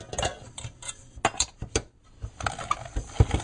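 Hand-cranked metal food grinder being turned as it mashes soft boiled split peas (dal): irregular metallic clicks and clanks, with a denser scraping from about halfway on.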